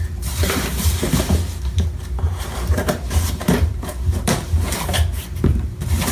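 Scissors cutting the packing tape on a cardboard shipping box, with irregular scraping and rustling of the cardboard and several short, sharp knocks.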